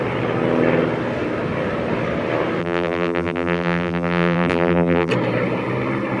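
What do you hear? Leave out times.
Piston engines of a formation of vintage biplanes flying past, a steady drone of several engines whose pitch drifts as they pass.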